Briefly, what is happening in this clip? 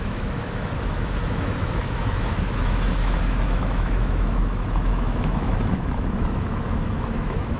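Town street ambience picked up by a walking camera.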